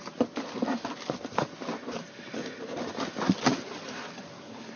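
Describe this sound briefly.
A cardboard shoe box being handled and opened.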